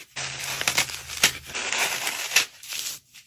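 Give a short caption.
Dry floral foam crunching and crumbling as hands squeeze and break it apart: a run of crisp, crackly crunches, one squeeze after another, with short gaps between them.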